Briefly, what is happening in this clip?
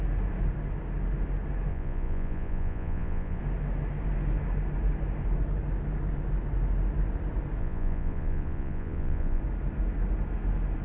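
Steady running noise of a vehicle on a highway: a continuous low rumble of engine and tyres with a faint steady hum.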